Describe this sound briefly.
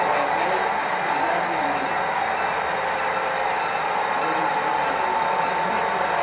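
HO scale model diesel locomotive running with DCC sound, giving a steady engine sound as the train moves along the layout.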